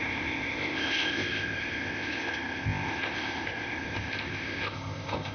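A pink spatula stirring flour into cookie dough in a stainless steel mixing bowl, with a few faint soft scrapes. Over it runs a steady machine-like hum with a faint high whine, which cuts off about five seconds in.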